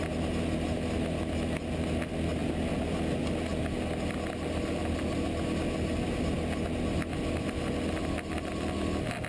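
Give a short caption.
Go-kart engine heard close up from a camera on the kart, climbing steadily in pitch under throttle along a long straight.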